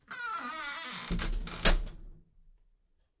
Front Door - Creaky
Opening and closing a creaky front door.
Recorded with Zoom H4N pro internal stereo microphones.
closing, creaky, door, front, Opening